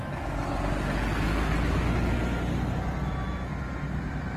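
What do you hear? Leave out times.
Scania trucks driving past with their diesel engines running.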